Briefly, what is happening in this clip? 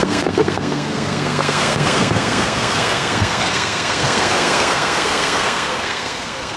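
Fireworks display: sharp bangs of bursting shells scattered through a dense, steady hissing rush.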